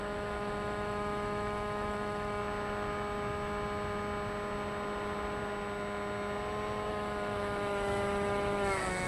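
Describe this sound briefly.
Electric motor and propeller of an FT Explorer radio-controlled model aircraft, recorded by its onboard camera.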